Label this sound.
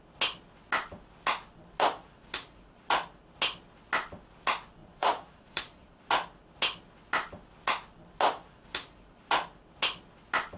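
clapping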